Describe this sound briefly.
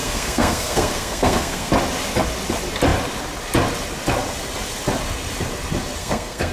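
Three-cylinder steam locomotive 60163 Tornado working at low speed.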